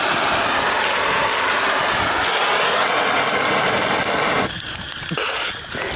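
Handheld propane blowtorch hissing steadily as its flame is played into a pile of dry sticks. The hiss cuts off sharply a little under four and a half seconds in when the torch is shut off, leaving a few snaps.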